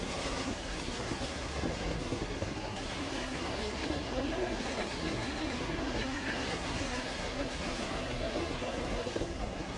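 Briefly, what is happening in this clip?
Freight train cars, covered hoppers and tank cars, rolling past close by: a steady rumble of steel wheels on the rails with occasional clacks.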